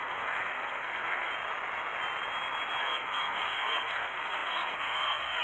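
Electric motor and propeller of a small foam RC airplane flying at a distance: a faint, steady high whine that wavers slightly in pitch.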